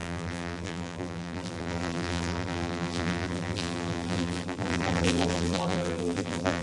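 Outdoor background noise with indistinct voices that are clearest a little past the middle, over a steady low rumble, with scattered short clicks and knocks.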